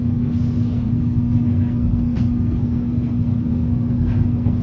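Steady low machine hum with a constant drone, and a couple of faint clicks.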